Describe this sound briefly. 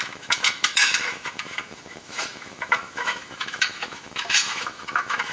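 Sheet-metal transmission heat shield of a 2012 Chevrolet Silverado 1500 being handled and worked into place by hand, clinking against the surrounding metal in irregular light metallic clicks and taps.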